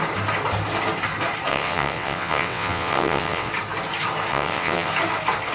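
Soft, irregular brushing and patting of floury hands spreading starch over a sheet of dough on a countertop, over a steady hiss and a low hum.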